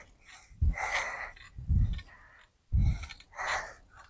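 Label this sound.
breathing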